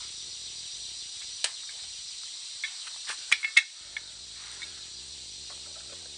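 Steady high-pitched drone of forest insects, with a handful of sharp clicks in the middle, the loudest coming quickly one after another just before four seconds in.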